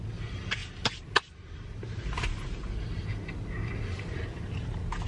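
Low steady rumble of an idling car heard from inside the cabin. About half a second in come three sharp clicks, the last the loudest.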